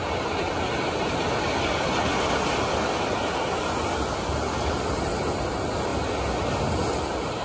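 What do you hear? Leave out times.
Steady rush of machine-made waves breaking in an artificial surf pool.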